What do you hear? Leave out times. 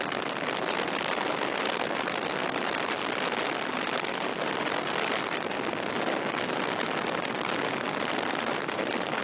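Steady rushing road and wind noise of a car in motion, even and unbroken, with no thunder claps.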